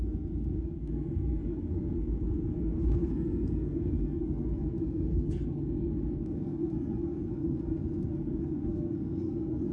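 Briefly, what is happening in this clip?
Cabin noise of a Boeing 737-800 taxiing: a steady low rumble with a faint hum from its CFM56 engines at taxi power.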